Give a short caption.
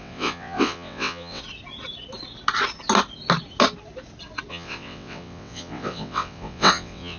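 Eating fried noodles: a metal fork and spoon click and scrape against a plate between quiet chewing.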